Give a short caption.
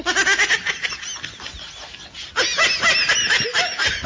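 Laughter.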